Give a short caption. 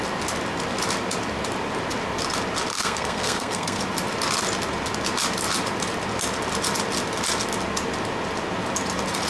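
Layers of a 5x5 Rubik's cube being turned by hand: irregular plastic clicks and clacks, now in quick runs, now single, with a few louder snaps, over a steady hiss.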